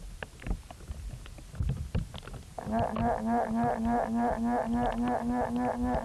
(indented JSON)
{
  "title": "Mar Lodge Estate, Braemar, UK - hiding",
  "date": "2022-06-09 16:34:00",
  "latitude": "56.99",
  "longitude": "-3.55",
  "altitude": "385",
  "timezone": "Europe/London"
}